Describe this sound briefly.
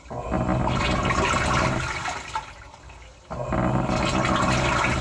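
Electrolux Turbo Economia LTE06 top-loading washing machine agitating a wash load.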